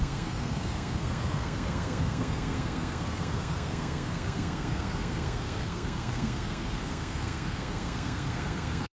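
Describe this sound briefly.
Water rushing steadily over low concrete weirs in a river, an even hiss.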